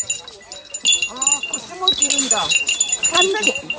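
Small bear bells jingling with high, tinkling rings that come and go from about a second in, with people's voices mixed in.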